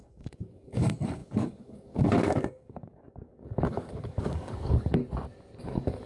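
A phone being handled and propped up among things on a gas stovetop, with a series of short knocks, clunks and scrapes; the loudest is a scrape about two seconds in.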